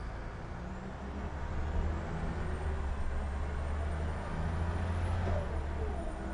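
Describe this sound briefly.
Scania L94IB bus's diesel engine running as the bus drives, heard from the rear seats inside the cabin.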